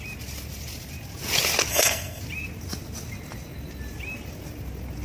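A short rising whoosh about one and a half seconds in, ending in two sharp clicks close together. Faint short chirps of small birds come now and then.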